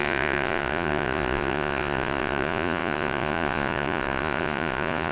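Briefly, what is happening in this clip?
Steady background noise.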